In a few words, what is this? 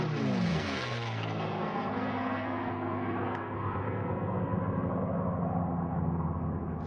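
airplane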